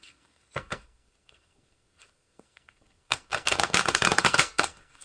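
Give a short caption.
An oracle card deck being shuffled by hand. Scattered flicks and taps of cards come first.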